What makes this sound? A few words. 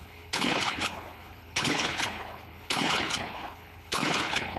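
shotgun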